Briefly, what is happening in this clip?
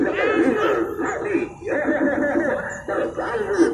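Several people's voices close by, chattering and laughing over one another without a break.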